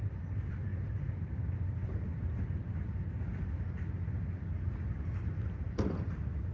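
Steady low rumble of a moving vehicle, with one sharp knock about six seconds in.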